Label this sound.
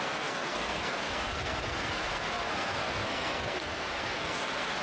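stream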